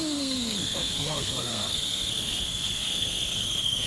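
UAZ-452 'bukhanka' van engine just started and running, with a steady high-pitched squeal that drifts slightly down in pitch, typical of a slipping drive belt; the belt is due for replacement. A person's drawn-out shout rises and falls in the first second.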